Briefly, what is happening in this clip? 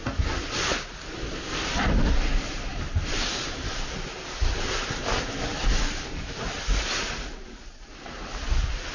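Scattered quiet knocks, thumps and shuffles of a person moving about a small room.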